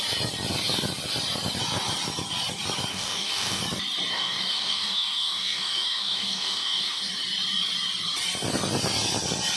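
Sawmill band saw cutting through a mango log: a steady high-pitched hiss and whine over a lower machine rumble. The rumble drops away abruptly about four seconds in and comes back near the end.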